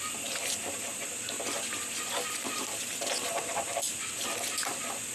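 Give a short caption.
Wooden spoon stirring and scraping thick pumpkin and sweet potato mash in a metal pan, with scattered knocks and clicks of the spoon against the pan.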